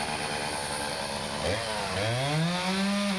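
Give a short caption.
Two-stroke chainsaw cutting into a dead pine trunk.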